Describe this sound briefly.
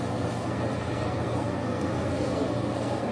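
Steady mechanical hum and rumble of background machinery or traffic.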